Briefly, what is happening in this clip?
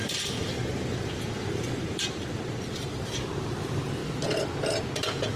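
Metal clanks and clinks of steel stock being handled and set in a cut-off saw's steel vise clamp: a handful of separate sharp knocks scattered through.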